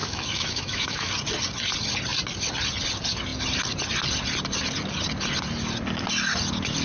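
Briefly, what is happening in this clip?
Metal spoon stirring a thick egg-and-flour batter in a stainless steel bowl, with rapid, continual clinks and scrapes of the spoon against the bowl.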